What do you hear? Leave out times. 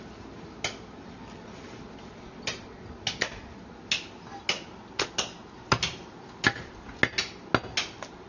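A large butcher's knife chopping goat meat on a round wooden log chopping block.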